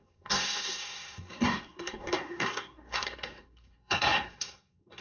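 A pressure cooker releasing steam, a loud hiss lasting about a second, followed by a series of metal clanks and clinks as the cooker's lid and pot are handled.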